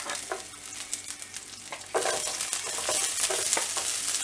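Groundnut oil sizzling in a kadai as garlic and whole spices fry for a tadka, with a few sharp crackles. About two seconds in, the sizzle suddenly gets louder and denser as chopped onion is tipped into the hot oil.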